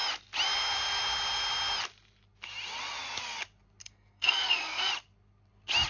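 Milwaukee 2804 M18 FUEL brushless hammer drill running free with no load, switched on and off in about five trigger bursts, its motor whine dipping and rising in pitch as the trigger is squeezed and eased. The last bursts near the end are brief blips.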